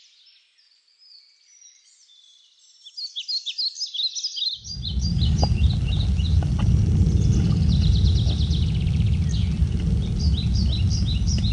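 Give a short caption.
A songbird sings short phrases of rapid, high repeated notes, several times with pauses between.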